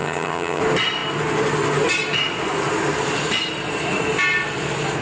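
Automatic batasa (sugar-drop candy) machine running: a steady mechanical hum with a sharp metallic clank roughly once a second, each followed by a brief ring.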